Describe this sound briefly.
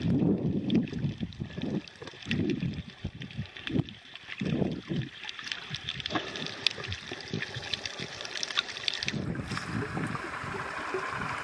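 Muffled underwater water noise picked up by a camera below the surface: irregular low surges of water moving and sloshing.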